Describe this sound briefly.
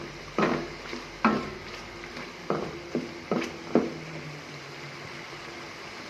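A wooden slotted spatula knocks and scrapes against a cooking pan while stirring pieces of hilsa fish frying in oil and spice paste, over a faint steady sizzle.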